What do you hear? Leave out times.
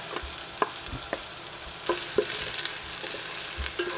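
Kitchen knife chopping eggplant and cabbage on a wooden cutting board: an irregular run of sharp strokes, each with a dull thud from the board.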